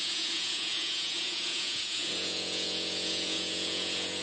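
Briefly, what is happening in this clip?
Air spray gun spraying primer with a loud, steady hiss.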